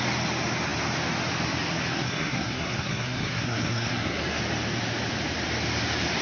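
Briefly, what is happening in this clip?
Steady outdoor background noise, an even hiss over a low rumble.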